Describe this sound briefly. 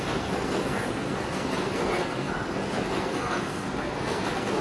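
New York City subway train running into an underground station and slowing to a stop: a steady rumble of wheels and motors under a low hum.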